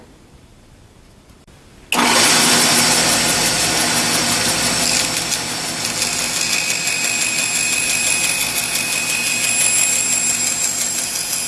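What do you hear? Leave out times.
A sharp clank at a bench vise as a clamped plywood piece is released.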